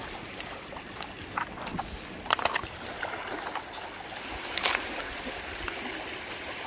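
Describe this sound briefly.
Small waves washing in over a stony beach, swelling and easing.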